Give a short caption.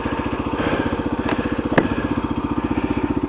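A person breathing hard in short, uneven bursts.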